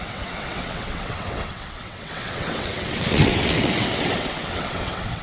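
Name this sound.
ocean waves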